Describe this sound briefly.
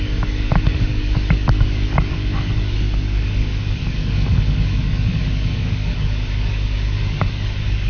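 Cat 329E tracked excavator's diesel engine idling with a steady low hum, with scattered clicks and knocks over it.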